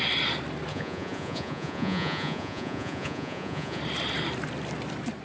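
Steady outdoor noise of wind and sea, with three short high cries about two seconds apart, the first the loudest. The sound cuts off just before the end.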